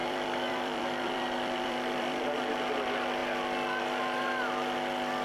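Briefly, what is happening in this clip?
A steady hum of several held tones that does not change, with faint distant voices over it.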